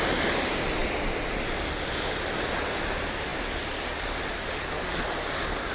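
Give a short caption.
Gulf surf breaking and washing up the beach, a steady rushing wash, with wind buffeting the microphone.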